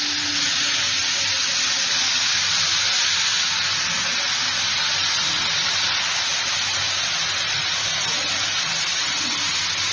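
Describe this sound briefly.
Strands of besan (gram flour) sev dough sizzling in hot oil as they are pressed into the pan.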